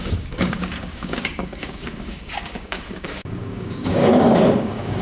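A run of small mechanical clicks and rattles, then a louder muffled knock or rustle about four seconds in.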